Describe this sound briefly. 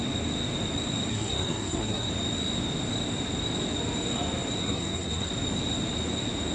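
Large ventilation fans of a controlled dairy shed running steadily: an even rushing noise with a constant high whine on top.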